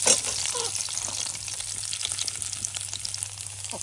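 Spices tempering in hot oil in a small kadai: a steady sizzle with a light crackle, and one sharp click about a third of a second in.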